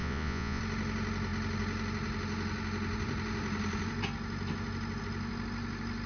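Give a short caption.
Caterpillar 420D backhoe loader's diesel engine running steadily while the backhoe arm and bucket are worked, with a few short knocks along the way.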